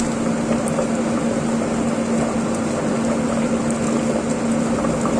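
Pot of soup boiling on the stove: a steady bubbling hiss under a constant low hum.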